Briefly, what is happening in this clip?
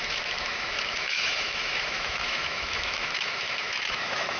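Jetboil canister gas stove burner lit and hissing steadily while it heats water, with crinkling packaging and clattering handling noises over it.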